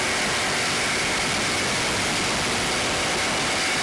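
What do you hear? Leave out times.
Microd race car engines running steadily at racing speed, picked up by an onboard camera. The sound is overloaded and distorted, a dense steady din with a few constant tones running through it.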